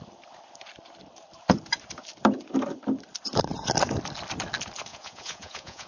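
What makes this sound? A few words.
water bottle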